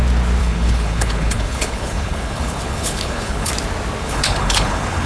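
Low steady rumble of a motor vehicle engine, strongest for the first second and a half and then easing off, with a few light scattered clicks and clinks over it.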